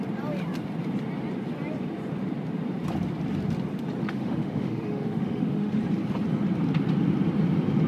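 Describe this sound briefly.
Airbus A320 cabin noise on the landing rollout.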